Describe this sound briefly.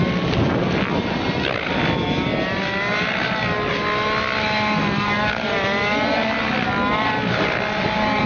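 Petrol engine and rotor of a Wiplash Gasser RC helicopter in aerobatic flight, its pitch repeatedly rising and falling as it manoeuvres.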